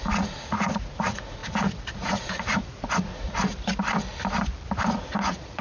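Threaded fitting being screwed by hand onto the wall of a plastic bucket: rhythmic rubbing and scraping of plastic on plastic, a short stroke a little more than twice a second, one for each turn of the hand.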